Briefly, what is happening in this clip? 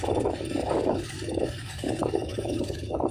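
Road traffic heard from a moving vehicle.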